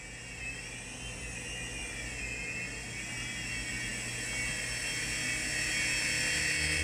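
Small electric toy RC helicopter in flight: its motor and rotors give a steady high whine that wavers a little in pitch and grows louder as it comes close. A loud low rumble joins in near the end.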